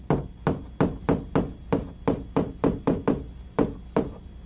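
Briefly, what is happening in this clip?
Chalk writing on a chalkboard.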